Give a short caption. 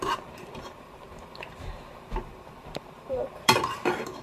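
A utensil clinking, scraping and knocking against a cooking pot as ramen noodles are stirred.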